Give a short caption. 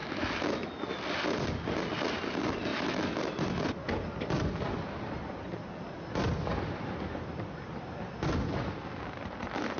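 Fireworks display: a rapid run of shell bursts and dense crackling.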